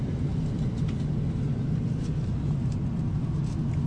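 Steady low rumble of an airliner cabin in flight, with a few faint light clicks on top.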